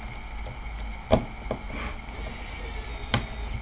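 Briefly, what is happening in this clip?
Scattered light clicks and taps of small screws and a screwdriver being handled against a ThinkPad laptop's plastic screen bezel during reassembly, about five clicks at uneven intervals.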